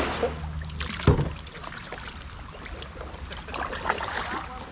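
Kayak paddling on calm water: light splashes, drips and small clicks from paddle strokes, with one sharp knock about a second in. Wind rumble on the microphone dies away over the first second.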